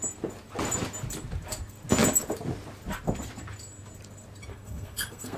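Husky puppy at play: irregular scuffles and short knocks, with a few brief high sounds about four and a half seconds in.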